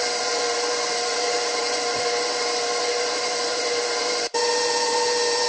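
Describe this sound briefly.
Electric bowl-lift stand mixer running at a steady speed with a high motor whine, beating butter and sugar into frosting.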